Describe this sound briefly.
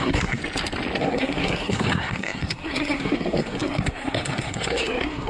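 Mountain bike riding fast over a rough dirt trail: a steady rumble with many sharp clicks and knocks as the bike rattles over the ground.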